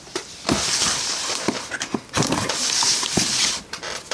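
A cardboard mailer box and its packaging being opened by hand: two long rustling stretches of about a second and a half each, with light knocks and taps between.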